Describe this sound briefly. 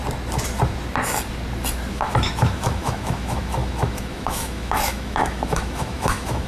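French chef's knife rough-chopping garlic on a wooden cutting board.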